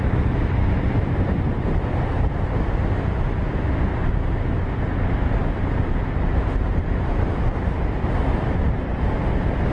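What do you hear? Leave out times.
Steady wind rush on a motorcycle camera's microphone while riding at road speed, with the motorcycle's engine and tyre noise underneath.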